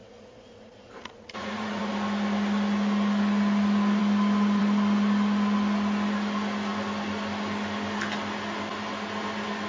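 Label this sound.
fan motor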